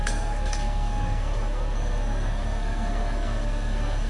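A tractor's diesel engine running steadily, giving a low, even rumble, with a couple of faint clicks near the start.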